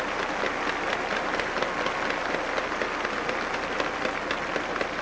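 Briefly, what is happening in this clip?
Large stadium crowd applauding steadily: a dense, continuous patter of many hands clapping.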